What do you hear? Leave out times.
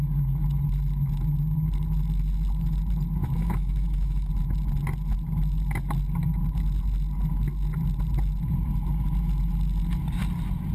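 Steady low rumble of a bicycle rolling on asphalt, picked up by an action camera mounted on the frame: road vibration through the mount and wind on the housing, with a few light knocks from bumps in the road.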